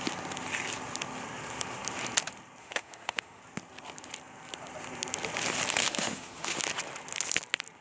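Outdoor street ambience by roadside food stalls: a steady hiss and low hum with scattered clicks and clatter, swelling louder about six seconds in.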